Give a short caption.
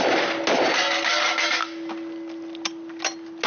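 Cowboy action shooting stage: rapid strings of gunshots at steel targets, each hit setting the plates ringing with clear, held tones. There are three quick strings of shots with ringing.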